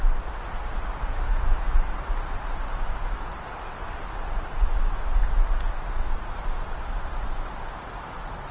Light snowfall adds to the pile already on the ground. Snowflakes and birds, followed by moving supplies between two vehicles and shovelling a path. Stereo mic (Audio-Technica, AT-822), recorded via Sony MD (MZ-NF810, pre-amp) and Tascam DR-60DmkII.